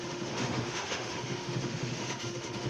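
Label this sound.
ice crusher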